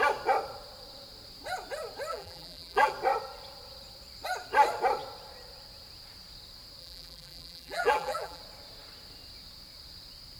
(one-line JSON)
{"title": "Shuishang Ln., 桃米里, Puli Township - Bird sounds", "date": "2016-04-21 05:57:00", "description": "Bird sounds, Dogs barking", "latitude": "23.94", "longitude": "120.92", "altitude": "564", "timezone": "Asia/Taipei"}